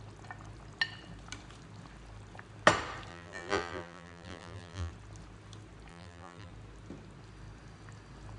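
Potato pieces tipped off a plate into a pot of simmering tomato stew, then a slotted spatula stirring and knocking against the pot: a few light clicks, then two sharp knocks about two and a half and three and a half seconds in.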